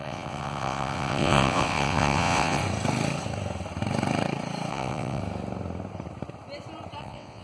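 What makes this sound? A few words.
motorcycle engine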